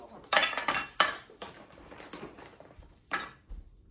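Snacks being put into a white enamel dish on a wooden folding table: a few sharp clatters and rattles, the loudest about half a second and a second in, with another near the end.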